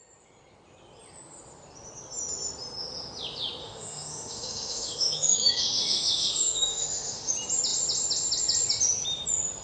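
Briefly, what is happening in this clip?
Birds chirping and trilling in repeated bursts of rapid, high-pitched notes, over a faint steady background hiss.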